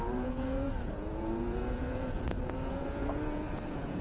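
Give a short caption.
Kawasaki Z900's inline-four engine revving up and holding high revs under acceleration.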